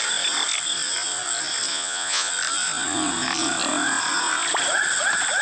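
Insects shrilling steadily on a high note, with a few sharp clicks and small splashes as a hooked climbing perch thrashes at the water's surface; a rapid chirping joins near the end.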